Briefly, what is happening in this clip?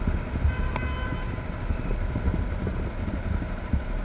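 Motorcycle idling at a stop amid city traffic rumble, heard through a helmet camera's microphone.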